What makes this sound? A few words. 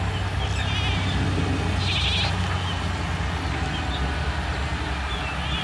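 excavator engine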